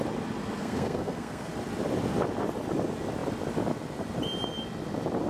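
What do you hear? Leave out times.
Skyjack SJ6826 RT rough-terrain scissor lift's engine running steadily.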